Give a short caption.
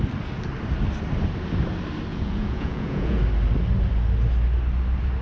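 Strong wind buffeting the microphone over street traffic noise.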